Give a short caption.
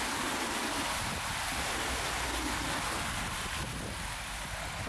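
Traffic on a wet city road.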